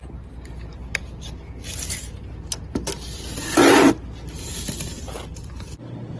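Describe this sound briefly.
DeWalt miter saw cutting cedar boards to square their ends.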